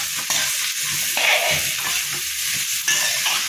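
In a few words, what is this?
frying onions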